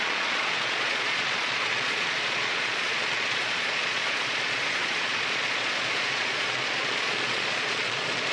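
OO gauge model freight train, a diesel locomotive hauling a long rake of open hopper wagons, rolling past close by: a steady rushing hiss of metal wheels on the rails that eases slightly near the end as the last wagons pass.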